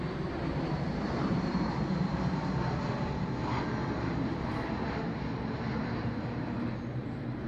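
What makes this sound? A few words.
engine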